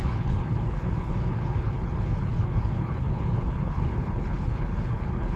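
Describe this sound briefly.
Steady road and tyre noise with a low rumble, heard inside a 2021 Toyota Corolla's cabin cruising at about 40 mph.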